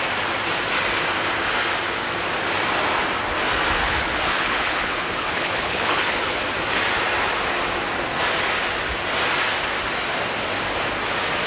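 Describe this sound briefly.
Robotic arc welding on steel plate: the welding arc crackling and hissing steadily, swelling a little now and then.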